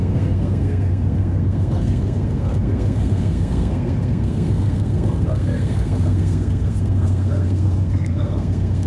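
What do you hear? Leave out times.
Steady running rumble of an express train's passenger coach heard from inside the coach, with a constant low hum under it.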